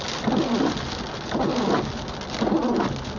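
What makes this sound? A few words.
rain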